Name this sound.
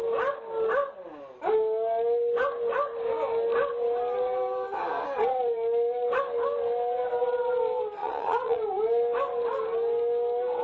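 dog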